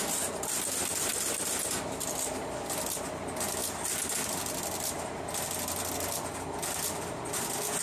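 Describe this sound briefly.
Relays and crossbar switches of a Western Electric No. 5 crossbar telephone switch clicking and clattering in dense, irregular bursts as the switch works. The switch is throwing a lot of marker advances, and the volunteers guess it just needs to wake up after being shut off.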